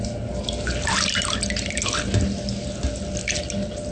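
Strained blackberry ferment dripping from a cloth-lined sieve into the container below, in irregular drips and small trickles.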